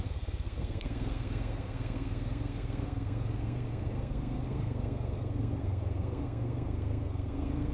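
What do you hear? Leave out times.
Motorcycle engine running steadily at low speed on a rough dirt track, heard through a helmet-mounted camera.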